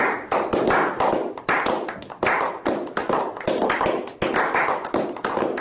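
A small group of people clapping their hands in steady applause, about three claps a second.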